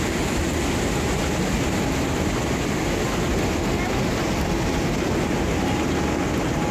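Log-flume boat being hauled up the lift hill by its conveyor: a steady mechanical clatter and rumble that holds at an even level throughout.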